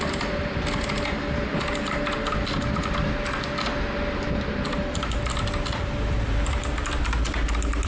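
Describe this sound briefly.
Typing on a computer keyboard: quick runs of key clicks with short pauses between them, over a steady low hum.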